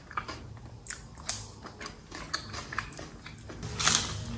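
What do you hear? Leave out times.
Close-miked ASMR eating.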